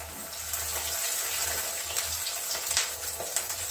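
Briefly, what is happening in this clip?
Breadcrumb-coated potato snack sizzling in hot oil in a steel kadhai, a dense hiss with many small crackles that starts just after it goes into the oil.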